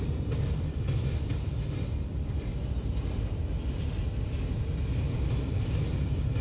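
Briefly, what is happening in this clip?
Freight train rolling past: a steady rumble of the cars, with the wheels clicking over the track.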